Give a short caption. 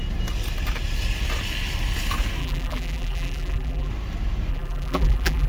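Steady low rumble of an idling car heard from inside the cabin.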